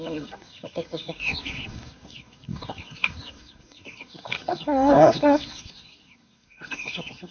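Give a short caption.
Chickens clucking faintly.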